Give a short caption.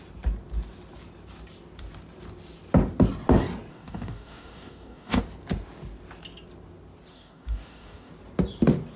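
A rolling pin knocking and thudding on a worktop as pizza dough is rolled out: irregular knocks.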